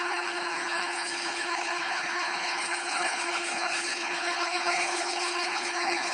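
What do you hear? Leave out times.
Electric tilt drive of a trailer-mounted solar panel array running steadily with a constant hum as it lowers the panels from a steep tilt to flat.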